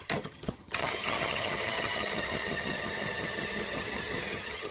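A few sharp knocks, then a power drill runs steadily for about four seconds, boring into the fire engine's fibreglass roof.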